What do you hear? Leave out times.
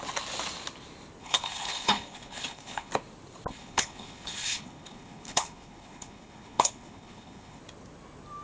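A spoon clinking and scraping against a glass bowl as thick cheese filling is scooped out and dropped onto batter in foil pans: scattered sharp clicks.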